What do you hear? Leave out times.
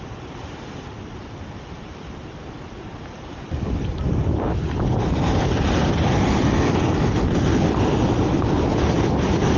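Water rushing through the dam's bell-mouth spillway into its outlet channel.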